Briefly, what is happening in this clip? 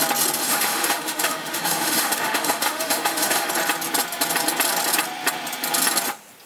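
Bead roller pressing a bead into a 3-inch steel exhaust tube as the tube turns through its dies.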